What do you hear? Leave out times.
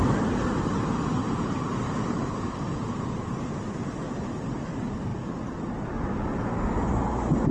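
Cyclone-driven storm waves breaking against a seawall and shore, with strong wind buffeting the microphone.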